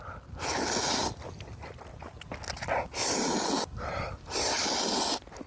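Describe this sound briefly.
Close-up eating of spicy ramen noodles and kimchi.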